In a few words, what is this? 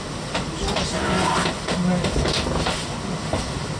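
handling noise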